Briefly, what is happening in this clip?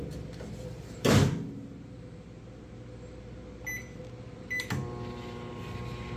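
Hamilton Beach microwave oven being loaded and started: a few sharp knocks and clatters.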